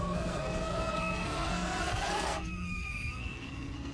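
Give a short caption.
Electric motor and gearbox whine of a radio-controlled scale crawler truck, its pitch rising and falling with the throttle as it climbs.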